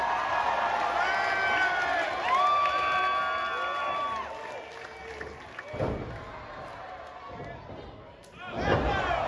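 Pro wrestling ring: crowd shouting with long drawn-out calls, then two heavy slams of bodies hitting the ring canvas, about five and a half and eight and a half seconds in, the second one louder.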